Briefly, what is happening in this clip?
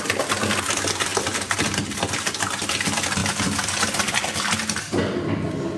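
Wet kimchi seasoning slurry pouring and splashing into a stainless steel paddle-mixer trough.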